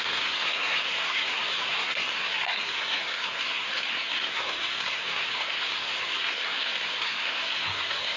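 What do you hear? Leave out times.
Steady hiss of running stream water.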